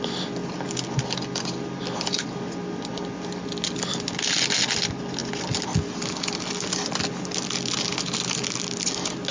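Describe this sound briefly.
Pokémon trading cards being handled.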